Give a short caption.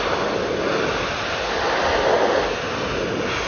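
Handheld blow dryer running, a steady hiss of rushing air as it is aimed into a dog's curly coat.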